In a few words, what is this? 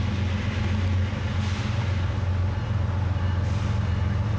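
freight train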